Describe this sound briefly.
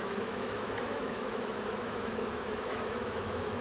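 Honeybees buzzing over a brood frame lifted out of an open hive: a steady, dense hum of many bees on the comb and in the air.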